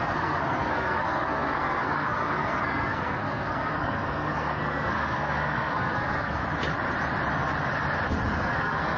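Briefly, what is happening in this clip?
Steady road traffic noise, a constant even rumble and hiss without a break.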